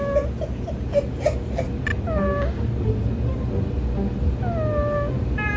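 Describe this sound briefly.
Sleeping orange tabby cat making a series of short mews that fall in pitch, about half a dozen, over a steady low background hum.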